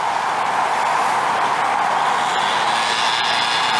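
Steady distant engine noise: an even rushing sound at a constant level, with no distinct strokes or changes.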